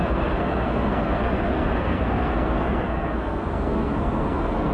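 ICE high-speed electric train running on the track: a steady rush of wheel-on-rail and air noise.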